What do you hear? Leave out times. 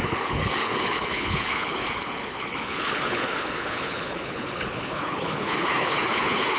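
Surf breaking and washing onto a sandy beach.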